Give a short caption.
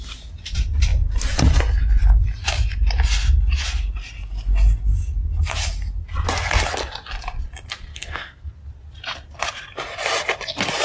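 Paper sticker sheets rustling and crinkling in irregular bursts as they are handled, leafed through and slid out of a leather pouch.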